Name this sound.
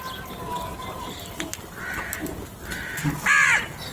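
crow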